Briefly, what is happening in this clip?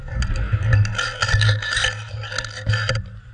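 Sharp clicks and clinks of a cod jigger's metal swivel and hook knocking against an underwater camera housing.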